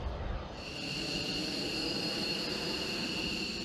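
F-15 fighter jet's engines running at low power: a steady low rumble, with a high-pitched turbine whine setting in about a second in.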